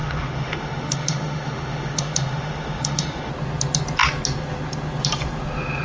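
Scattered computer mouse and keyboard clicks, many in quick press-and-release pairs, with one louder click a little past the middle, over a low steady hum.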